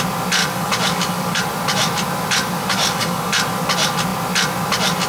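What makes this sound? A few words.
clicking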